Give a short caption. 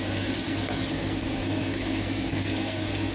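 Oil sizzling steadily as instant-porridge fritters deep-fry in a wok, with a few light clicks of the chopsticks and wire skimmer.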